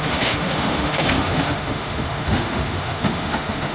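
Insects chirping in the background: a steady high buzz with a quick repeating chirp over it, and a few faint taps.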